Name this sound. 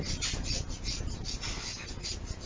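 scissors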